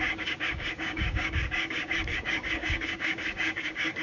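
Wire cable saw strung on a bent green-stick bow and tensioned by a spring, sawing through a log in quick, even back-and-forth strokes.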